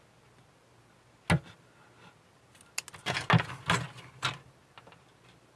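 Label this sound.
side cutters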